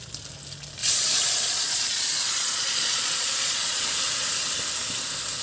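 Potato-and-papaya curry with its liquid poured into a wok of hot oil and fried fish. About half a second in, a loud sizzling hiss starts suddenly as the liquid hits the hot oil, then slowly eases.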